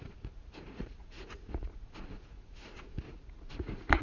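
Footsteps crunching in snow with trekking poles planting, a soft crunch at irregular intervals, and one sharp knock about four seconds in.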